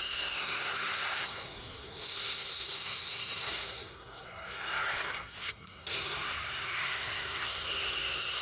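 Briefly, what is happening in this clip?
Electric motors and gearboxes of a radio-controlled Huina construction model whining as it works. The whine starts and stops again and again with short pauses, its pitch rising and falling as the motors speed up and slow down.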